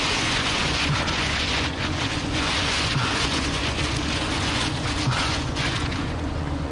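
Bursts of rustling and light scraping as a plastic bag and branches are handled while cutting wild honeybee comb, with three soft knocks and a low steady hum of bees underneath.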